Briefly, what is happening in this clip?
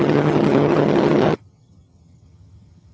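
Space Shuttle Discovery's ascent roar from its solid rocket boosters and three main engines.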